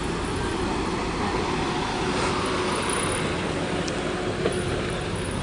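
Cars rolling slowly past at close range on a dirt road: a steady low engine hum and tyre noise.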